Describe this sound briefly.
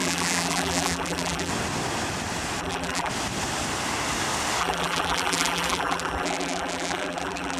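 Pacific Ocean surf breaking on the beach and around offshore rocks: a continuous rush of waves that swells and eases with each set.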